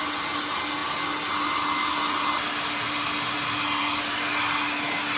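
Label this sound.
electric motor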